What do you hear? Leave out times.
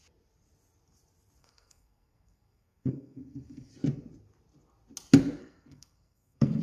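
Hard plastic knocks and clatter as the clean- and dirty-water tanks are set into a DreameBot L10s Ultra robot vacuum's base station.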